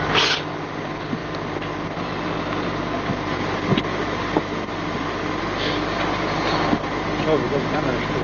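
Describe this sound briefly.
Indistinct voices buried under a loud, steady hum and hiss from an old video recording's sound track, with a few short bursts of noise.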